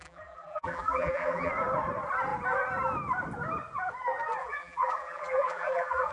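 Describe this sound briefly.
A pack of foxhounds baying together in full cry, many overlapping voices giving tongue as they run the quarry's line.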